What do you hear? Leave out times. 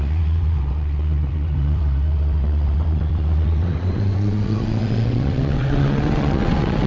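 Vehicle engine running under changing load.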